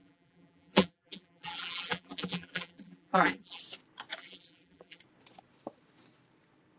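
Cardstock being cut on a sliding-blade paper trimmer: a sharp click about half a second in, then a brief scrape of the blade running through the card, followed by light rustling and clicks as the card is handled.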